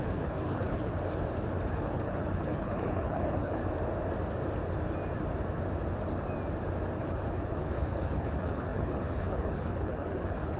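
Steady low engine drone of a passing cargo ship, under a constant rushing noise.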